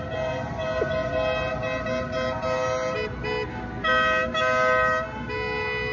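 Vehicle horns sounding in long held notes, several at once at different pitches, with two louder blasts about three and a half to four and a half seconds in.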